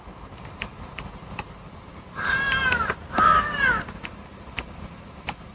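Two drawn-out animal calls, one after the other a little past the middle, each rising and then falling in pitch.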